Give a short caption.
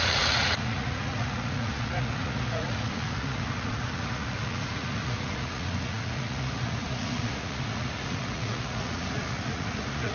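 Bizon combine harvester running steadily while harvesting peas, its diesel engine giving a low, even drone.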